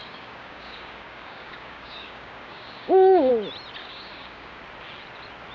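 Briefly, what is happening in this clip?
Eurasian eagle-owl hooting.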